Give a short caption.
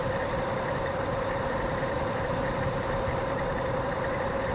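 Steady road and engine noise of a car cruising on a highway, heard from inside the car, with a constant mid-pitched hum over it.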